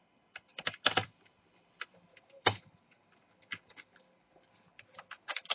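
Irregular small clicks and taps of a screwdriver and tiny screws against the plastic underside of a laptop as the hard-drive bracket screws are undone, with a quick run of rattling clicks near the end.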